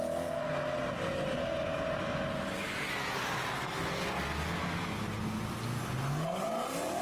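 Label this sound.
car engine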